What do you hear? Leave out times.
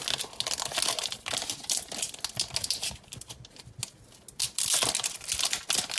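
Foil wrapper of a Pokémon trading card booster pack crinkling in the hands and being torn open.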